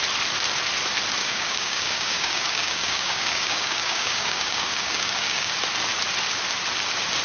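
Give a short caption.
Steady rain falling.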